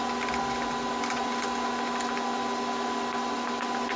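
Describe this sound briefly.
Steady machine-like hum holding several fixed tones, with many light clicks scattered through it.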